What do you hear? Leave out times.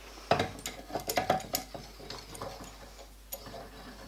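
Scattered metallic clinks, knocks and rattles of hand work at a bench vice: a copper plate, its metal former and an MDF backing plate are set in the vice jaws and clamped with a screw clamp.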